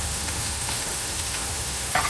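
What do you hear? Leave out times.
Battered calamari rings frying in hot oil in an electric deep fryer basket.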